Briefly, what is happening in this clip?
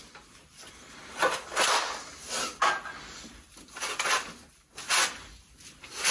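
Galvanized sheet metal clanking and popping as a 1-inch flange is bent along its edge with a 24-inch hand folding tool.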